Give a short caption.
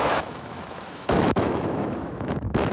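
Wind rushing and buffeting over the microphone of a camera mounted on a Slingshot reverse-bungee ride capsule as it swings through the air. It comes in loud gusts.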